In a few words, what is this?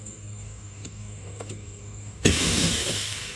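cordless drill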